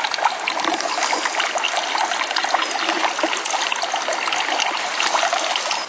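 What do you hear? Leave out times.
Water trickling and splashing steadily as it pours from a hose spout into a stone trough.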